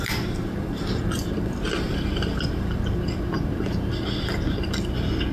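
A bite into a rolled chicken flauta with a sharp crack of the tortilla shell, then quiet chewing with faint crunches and another small crack about two seconds in.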